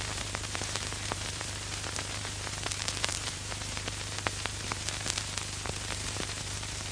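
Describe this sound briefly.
Steady hiss and low hum of an old film soundtrack, with scattered crackles and clicks.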